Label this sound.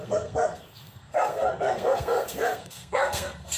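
dog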